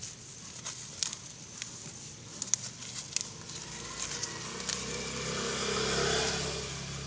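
A motor vehicle's engine passing close by, swelling to its loudest about five and a half seconds in and then easing off. Scattered light clicks and crackles come in the first half, as weeds are pulled by hand from the soil.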